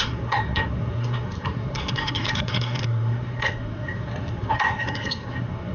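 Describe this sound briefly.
Scattered light metallic clicks and clinks.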